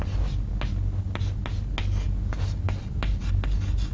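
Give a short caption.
Chalk writing on a chalkboard: a quick, irregular run of sharp taps and short scratches as letters are written, faint over a steady low hum.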